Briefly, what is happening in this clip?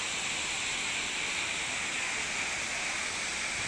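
Tall waterfall falling onto rocks and into a pool: a steady, even rush of water.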